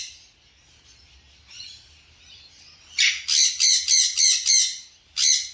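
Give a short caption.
Sun conures screeching.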